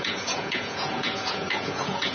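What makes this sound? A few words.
milking machine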